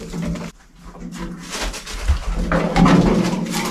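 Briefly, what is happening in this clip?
Old wooden planks being pulled out and carried: irregular scraping, rustling and knocks of wood.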